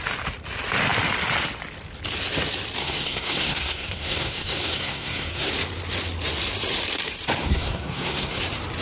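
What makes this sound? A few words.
plastic bags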